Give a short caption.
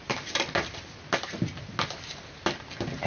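Tarot cards being shuffled by hand and one laid down on the table: a run of quiet, irregular clicks and taps.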